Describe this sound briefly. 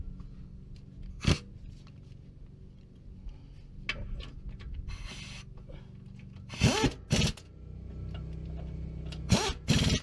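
Air wrench running bell housing bolts into a car's transmission bell housing in a series of short bursts, with a steady low mechanical hum underneath.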